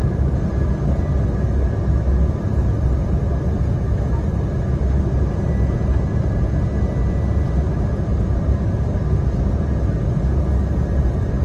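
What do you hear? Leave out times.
Steady cabin noise inside an Embraer E175 airliner descending on approach: a low rumble of airflow and its GE CF34 turbofan engines, with a faint high engine whine above it.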